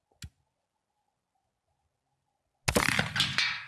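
Black-powder flintlock rifle firing a single shot about three seconds in: a sudden sharp report that trails off over about a second.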